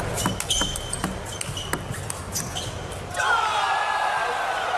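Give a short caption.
Table tennis rally.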